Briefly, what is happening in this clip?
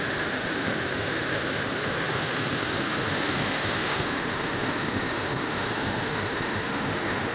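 Kamdhenu thresher running at work, threshing crop stalks fed by hand into its hopper: a loud, steady mechanical din.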